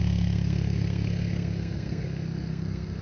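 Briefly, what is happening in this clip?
Engines of rice-harvesting machinery running with a steady low drone that fades gradually as the machines pull away.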